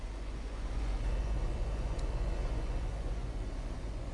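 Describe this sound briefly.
Heat pump outdoor unit running steadily, a compressor hum with fan noise, freshly recharged with refrigerant and running in heating mode.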